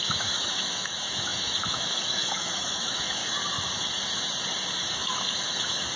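Tap water running steadily from a sink faucet and splashing over a fish fillet held in the hands and into a basin of water below, with a few faint small ticks as the fish is rubbed and rinsed.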